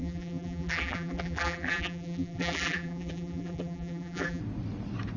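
Sharp plastic clicks and short scrapes from an LG G3 phone being handled: its snap-on back cover and removable battery worked by hand. The clicks come in a cluster from about one to three seconds in, then one more near four and a half seconds.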